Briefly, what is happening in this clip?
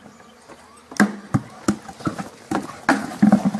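A dog's plastic flower pot toy knocking and clattering as it is dropped, picked up and pushed about, mixed with the dog's paws thudding on a wooden table top and dirt. The knocks come irregularly, a few of them sharp and loud.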